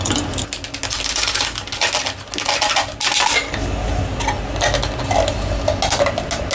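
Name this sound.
plastic bottle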